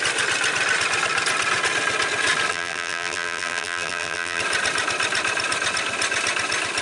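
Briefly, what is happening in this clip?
Old Kubota single-cylinder diesel engine of a walking hand tractor running steadily under load, a rapid even knocking beat, as it drags cage wheels through a flooded rice paddy to level the mud.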